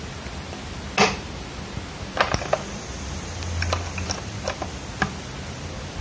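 A sharp click about half a second in, then a scattering of lighter clicks and taps: a small screwdriver and the test leads being handled while the regulator's trimmers are adjusted.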